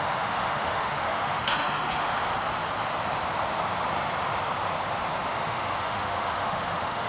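A disc golf putt hitting the hanging chains of a metal basket about one and a half seconds in: a sharp clink, then about half a second of jingling chains, over steady background noise.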